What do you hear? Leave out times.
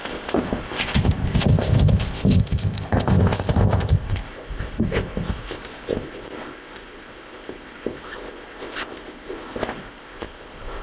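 Steady rush of a mountain stream.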